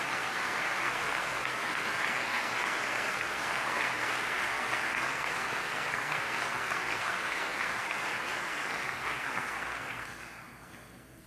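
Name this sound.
applause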